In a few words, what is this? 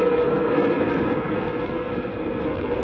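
rocket engine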